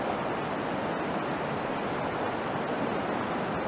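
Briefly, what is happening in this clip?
Fast-flowing mountain river rushing over a stony bed: a steady, unbroken rush of water.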